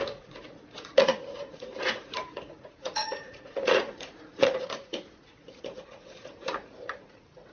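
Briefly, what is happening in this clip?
Irregular clicks, taps and light rattles of cables, plastic connectors and the sheet-metal chassis of a Dell OptiPlex small-form-factor PC, as the new power supply's CPU power plug is pushed in and its wires are routed along the case edge.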